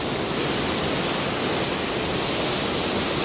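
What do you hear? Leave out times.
Dense artificial rain from the Rain Room installation pouring down and splashing onto the floor: a steady, even rush of falling water.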